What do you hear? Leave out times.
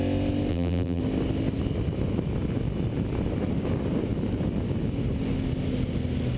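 Motorcycle engine on the move, its pitch climbing as it accelerates and dropping back as it slows, over and over, with heavy wind rumble on the microphone.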